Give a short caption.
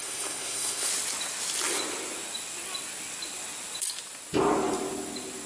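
Outdoor field ambience with a steady high insect drone and soft handling rustles.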